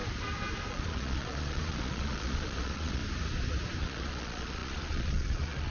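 City street traffic: cars driving through an intersection, a steady low rumble of engines and tyres.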